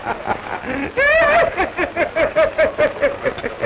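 A man laughing hard in rapid, repeated ha-ha pulses, about five a second, with a high squealing rise about a second in.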